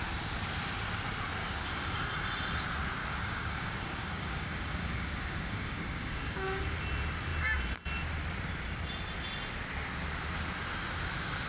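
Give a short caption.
Distant jet airliner engines swelling louder to a peak and easing off again as the plane comes in to land, over a steady bed of road traffic with a few short horn toots.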